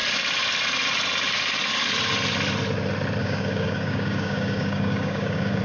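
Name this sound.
leaking water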